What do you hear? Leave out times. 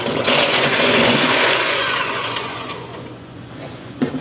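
Electric hand mixer whirring as it beats eggs into creamed butter and honey in a stainless steel bowl.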